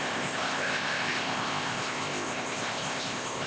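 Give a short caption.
A long freight train of open-top gondola wagons rolling past close by: a steady rumble and clatter of steel wheels on the rails.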